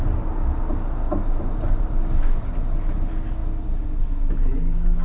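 Bombardier Flexity 2 tram running along its track, heard from inside the car: a steady rumble with a faint hum. A lower hum comes in near the end.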